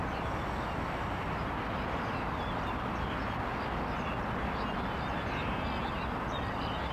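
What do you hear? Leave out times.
Steady outdoor background noise, a low rumble and hiss.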